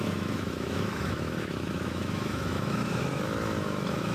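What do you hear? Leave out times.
Motorcycle engine running as the bike is ridden over a rough, muddy dirt trail, its note rising and falling with the throttle.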